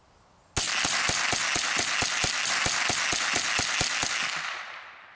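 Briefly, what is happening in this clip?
Remington 597 Yellow Jacket semi-automatic .22 rifle fired in rapid succession.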